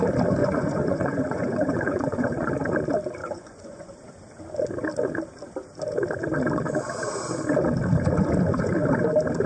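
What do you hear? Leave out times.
Scuba diver breathing through a regulator underwater: three long bubbling rushes of exhaled air with quieter pauses between, and brief hisses of the regulator.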